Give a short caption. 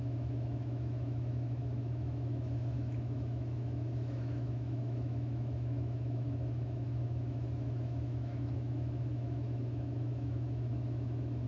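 Steady low machine hum that does not change.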